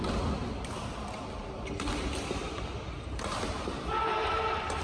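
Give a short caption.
Badminton rackets striking a shuttlecock in a rally: a series of sharp smacks.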